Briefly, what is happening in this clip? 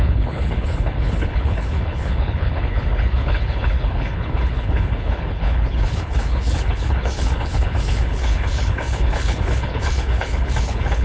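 Long freight train on the broad-gauge LHS line rolling past.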